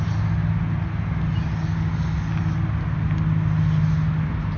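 Steady low hum of a motor-vehicle engine.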